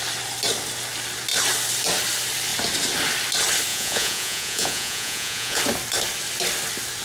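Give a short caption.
Pork, squash and eggplant sizzling steadily in a metal wok.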